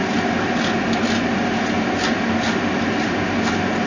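Block of Gouda cheese rubbed down a metal box grater, about two short scraping strokes a second, over a steady background hum.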